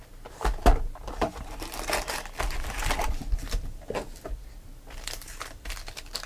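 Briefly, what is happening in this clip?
Cardboard trading-card boxes being handled and opened.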